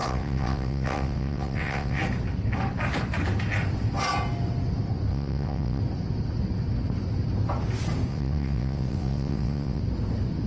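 Electric drum sewer snake running with a low steady hum while its cable is fed into a clogged sewer line, with irregular clicks and knocks from the cable and drum.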